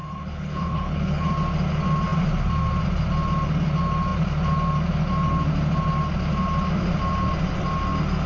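Vehicle reversing alarm beeping steadily about twice a second over the low, steady running of its engine: the aircraft tow tractor backing up with a large jet on its towbar.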